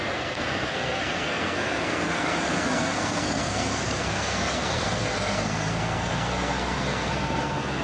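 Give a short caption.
An articulated tram passing along street track: rolling noise over a steady low motor hum, mixed with car traffic.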